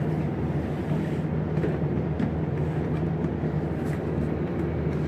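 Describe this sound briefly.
Cardboard product boxes being handled on a wooden table.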